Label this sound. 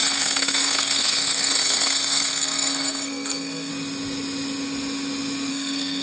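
angle grinder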